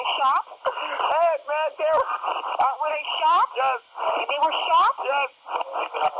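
Telephone-line recording of an emergency call: a dispatcher speaking and a distraught man crying and wailing, his pitch rising and falling in long arcs.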